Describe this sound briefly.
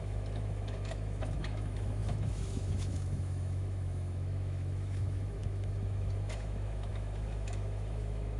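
Kubota D902 three-cylinder diesel of a mini excavator running steadily while it digs, with scattered clicks and scrapes as the bucket works into the soil.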